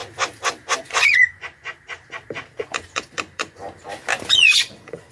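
Javan myna singing: a rapid run of harsh, clicking chatter notes, about five a second, broken by a short whistle and, later on, a loud falling whistle.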